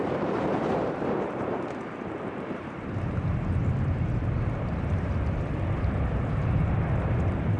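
Boeing 747-400 freighter's four jet engines running, a steady roar mixed with wind buffeting the microphone; a deep low rumble comes in about two and a half seconds in and holds.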